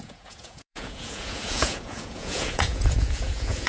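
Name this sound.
knocks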